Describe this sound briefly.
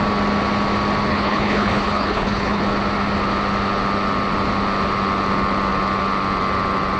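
Electric 3542 brushless motor and propeller of a Zeta Phantom FX-61 flying wing in flight, heard through its on-board camera as a steady droning hum.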